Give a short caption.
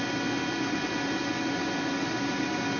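Okuma LB15 CNC lathe running under power with a smooth, steady hum and several high whining tones.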